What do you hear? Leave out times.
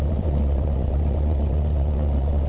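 Cessna 172's piston engine and propeller running steadily at low taxi power, heard from inside the cabin as an even, low drone.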